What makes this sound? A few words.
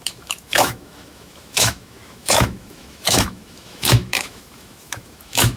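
slime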